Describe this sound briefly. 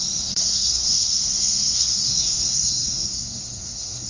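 M4-style airsoft rifle firing single shots.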